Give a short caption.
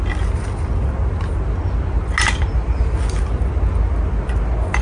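Twig fire burning in a Swiss army aluminium volcano stove: scattered sharp crackles and snaps over a steady low rumble.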